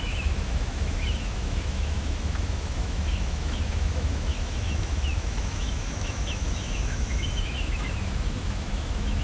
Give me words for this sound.
Stereo recording in a farm on iPhone SE with Zoom iQ5 and HandyRec. App.